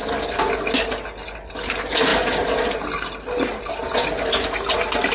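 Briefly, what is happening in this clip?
Water from a tap splashing into a sink as someone washes their face with their hands, with drips and splashes.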